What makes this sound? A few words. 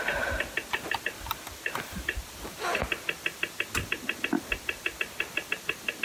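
ticking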